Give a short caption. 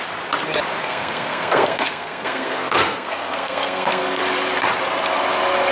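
Inflatable pool basketball bouncing on a concrete pool deck.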